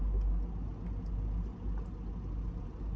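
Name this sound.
road traffic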